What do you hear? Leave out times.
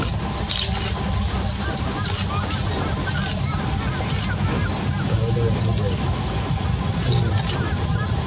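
Forest ambience: a steady high-pitched insect drone with scattered short, faint bird chirps over a low background rumble.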